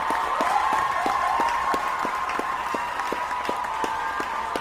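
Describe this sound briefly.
Audience applauding.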